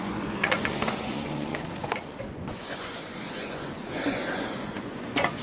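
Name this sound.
thump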